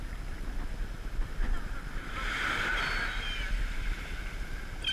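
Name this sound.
surf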